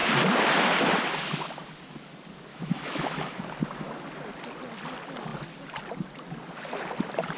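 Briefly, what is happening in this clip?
Small waves lapping onto a shore of coarse quartz grains.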